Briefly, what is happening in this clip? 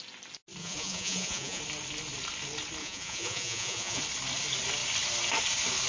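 Shallots, curry leaves, mint and coriander sizzling in hot oil in a kadai.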